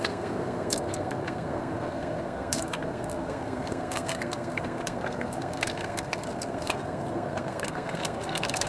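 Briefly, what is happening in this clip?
Mouth chewing a chocolate bar with jelly bean and popping candy pieces, with scattered small clicks and crackles over a steady low hum.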